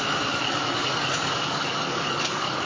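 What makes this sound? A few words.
diesel locomotive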